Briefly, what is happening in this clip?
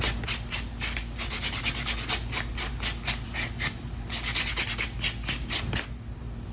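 Orange buffer block rubbed quickly back and forth over a long coffin-shaped artificial nail, making rapid scratchy sanding strokes in runs broken by brief pauses.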